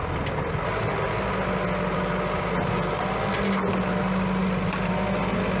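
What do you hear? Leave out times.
Wheeled hydraulic excavator's diesel engine running steadily and rising in pitch at times as the bucket digs and swings, with a few sharp clunks from the bucket and boom.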